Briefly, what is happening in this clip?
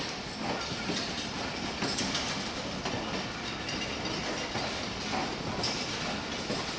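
Passenger coaches of a Pakistan Railways express train rolling past as the train pulls out of the station, with steady rumbling and wheels clattering over the rail joints.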